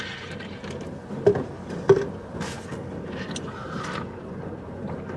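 Orange juice pouring into a foam cup of ice, trailing off about half a second in. Then a couple of short knocks and scattered small clicks from the cup as he drinks from it.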